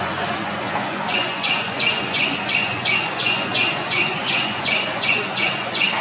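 Rhythmic high-pitched chirping, about three chirps a second, starting about one and a half seconds in, over a steady outdoor background.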